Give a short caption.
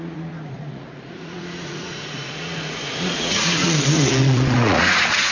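A rally car's engine approaching at high revs, rising in pitch.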